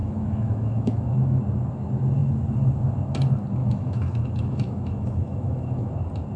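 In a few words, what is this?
die-cast model car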